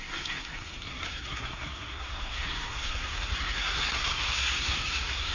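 Water churning and trickling steadily around a pedal boat as its paddle wheel turns, over a low rumble.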